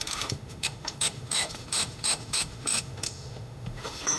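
Hand ratchet clicking in quick repeated strokes, about three or four a second, as it backs out the Torx bolts that hold the turbocharger oil return line. The clicking stops about three seconds in, and a short faint squeak follows near the end.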